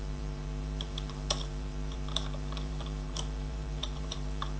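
Computer keyboard keys clicking in scattered, irregular keystrokes as commands are typed, over a steady low electrical hum.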